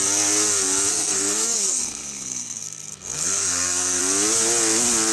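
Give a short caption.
Motocross bike engine ridden hard.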